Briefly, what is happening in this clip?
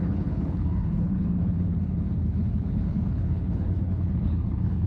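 Can-Am side-by-side's engine running steadily at parade speed, heard from a camera mounted on the vehicle.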